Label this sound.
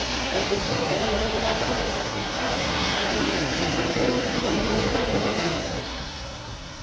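ocean surf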